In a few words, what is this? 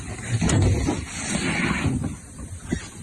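handling noise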